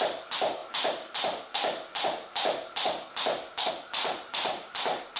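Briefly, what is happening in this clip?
Jump rope skipped with high knees.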